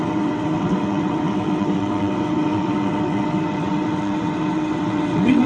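Steady machinery hum with a constant low tone inside a small submersible's cabin: the sub's onboard machinery running. A voice starts just before the end.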